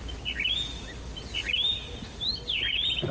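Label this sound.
bird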